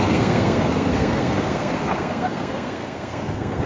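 Ocean surf washing onto the shore below: a steady rush of broken waves that slowly fades over a few seconds, with a short click at the very end.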